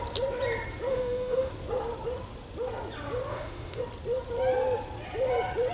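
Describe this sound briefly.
A pack of beagles baying on a rabbit's scent.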